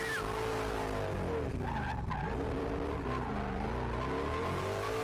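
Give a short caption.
Drift car's engine held at high revs, rising and falling again and again as the car slides sideways with its tyres skidding.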